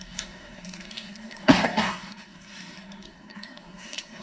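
A person coughs once, sharply and in two quick parts, under two seconds in, over faint chewing and mouth sounds.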